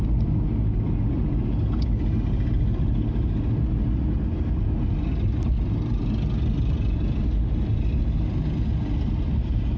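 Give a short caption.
Steady road and engine rumble heard from inside a moving car.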